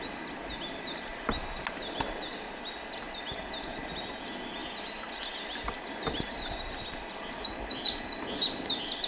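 A long, even series of short, high chirps, about four a second, growing louder over the last two seconds. Two sharp clicks come just under one and a half seconds in.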